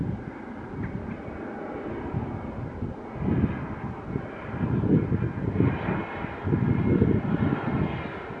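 Jet engines of an Airbus A321neo on final approach, growing louder as the aircraft draws near. A deep, uneven rumble builds from about a third of the way in, with a faint steady whine above it.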